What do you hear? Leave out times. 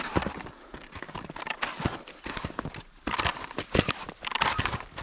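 Touring skis on climbing skins sliding up a snow skin track.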